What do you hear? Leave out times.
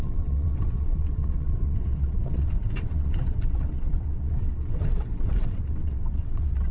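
Steady low engine and road rumble inside the cab of an Isuzu D-Max pickup driving on a rough, potholed lane, with occasional short knocks and rattles as it goes over bumps.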